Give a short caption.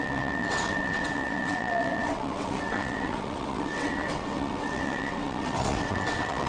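Inside a tram.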